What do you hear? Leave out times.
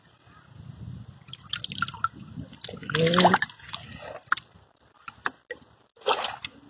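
Shallow river water splashing and dripping as hands dip into it and lift out stones, in short irregular bursts.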